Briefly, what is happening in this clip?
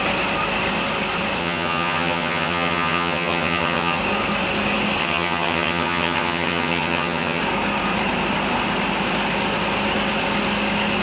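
Small cotton ginning machine running steadily while raw cotton is fed through it and seeds are stripped out. It gives a loud, even machine drone that does not change.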